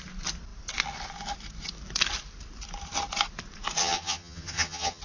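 Irregular short scrapes and crunches of soil being picked and rubbed off a freshly dug clump of yam tubers by hand.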